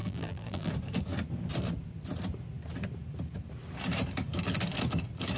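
Metal clinks and rattles as a steering-wheel lock plate compressor tool is unscrewed by hand from the steering column shaft, the clinking getting busier in the last couple of seconds.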